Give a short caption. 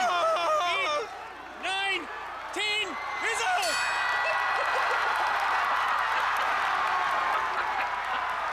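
Short shouted calls from a man's voice.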